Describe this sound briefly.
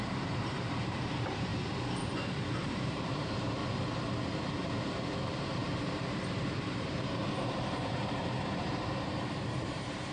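Large stockpot of crab boil at a rolling boil: a steady, low, noisy rumble, with a couple of light clinks.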